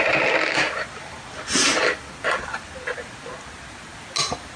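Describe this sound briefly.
Clinks and clatters of a toddler handling a spoon, glass baby-food jars and a jar lid on a plastic high-chair tray.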